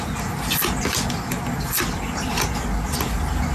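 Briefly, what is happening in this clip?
Glossy Panini Mosaic baseball cards being slid one by one off a stack in the hand, each move giving a soft click, about seven in all.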